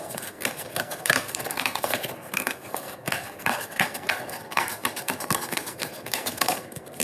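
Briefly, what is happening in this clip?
Masking tape being pulled off the roll and cut into strips to mask a motorcycle wheel rim for paint.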